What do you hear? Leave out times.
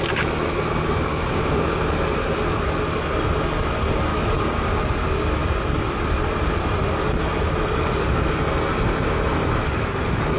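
Yamaha motor scooter's small engine running at road speed, heard from the rider's seat with wind and tyre noise mixed in.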